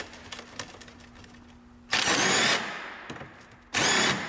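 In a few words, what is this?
impact wrench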